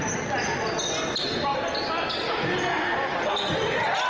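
A basketball being dribbled on a hardwood court in a large gym, with short high squeaks of sneakers on the floor scattered throughout.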